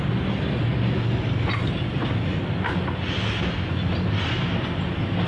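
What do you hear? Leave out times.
A steam-hauled passenger train running slowly, with a low rumble and scattered clanks and clicks from the wheels and carriages.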